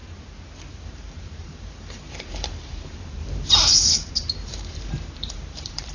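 Small plastic zip-lock bag crinkling and crackling as it is handled and squeezed, with a louder half-second burst about three and a half seconds in as red liquid is squeezed out of its corner onto a glass plate.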